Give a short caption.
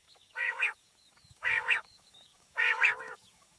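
Common quail calling.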